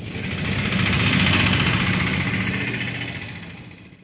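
Small engine of a Piaggio Ape three-wheeled goods carrier running close by, growing louder to a peak mid-way and then fading away.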